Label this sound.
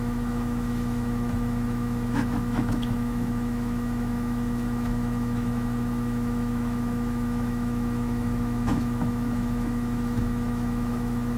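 electrical hum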